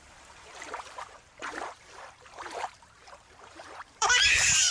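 Shallow stream water faintly trickling and splashing. About four seconds in, a loud, high-pitched sound that slides up and down in pitch lasts under a second.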